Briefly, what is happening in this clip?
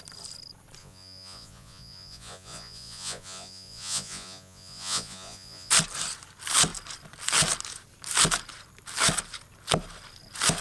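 Kitchen utensils at work.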